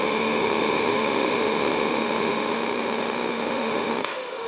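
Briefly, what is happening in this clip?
MIG welding arc from an EWM Picomig 225, laying a fillet weld on 2 mm chrome-nickel sheet with 1 mm chrome-nickel wire under argon with 2.5% CO2: a steady buzzing hiss.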